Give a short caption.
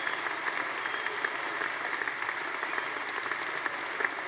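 Audience and people on stage applauding together, many hands clapping steadily.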